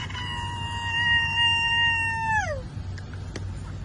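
A person's long, high-pitched squeal held on one note for about three seconds, sliding down and stopping near the end, over the low rumble of the moving car.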